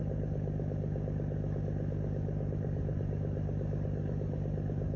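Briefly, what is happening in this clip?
A ferry's engines droning steadily at cruising speed, with the rush of water churning in the wake along the hull.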